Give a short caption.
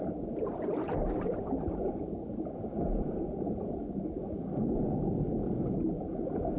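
Muffled underwater ambience: a steady, low, dull water noise.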